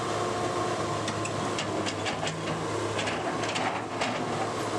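Komatsu hydraulic excavator working a whole tree into a stream: a steady diesel engine drone with hiss, and scattered clanks and knocks from the machine between about one and four and a half seconds in.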